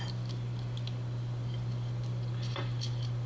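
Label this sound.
hum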